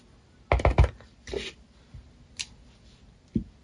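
Clear acrylic stamp block being set down and pressed onto card on a cutting mat: a handful of short knocks and clicks, the loudest pair about a second in.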